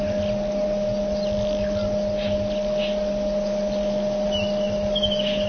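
A steady electrical-sounding hum of two constant tones, one low and one higher, with a short run of faint high bird chirps about four and a half seconds in.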